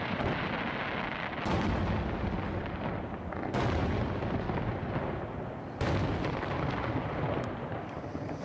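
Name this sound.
fireworks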